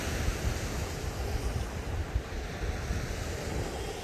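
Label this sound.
ocean waves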